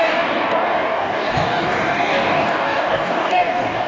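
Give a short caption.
Futsal play in a reverberant sports hall: the ball being kicked and bouncing on the wooden court, with players and spectators shouting indistinctly throughout.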